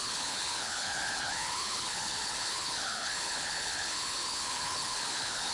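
FPV racing quadcopter's brushless motors and propellers whining loudly over a rush of prop noise, the pitch dipping and rising as the throttle changes in flight.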